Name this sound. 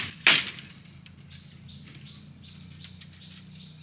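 bamboo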